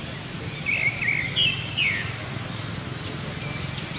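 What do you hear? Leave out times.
Outdoor ambience: steady low background noise.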